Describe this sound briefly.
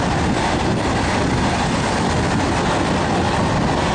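A freight train of open box wagons rolling past at speed: a loud, steady noise of steel wheels running on the rails.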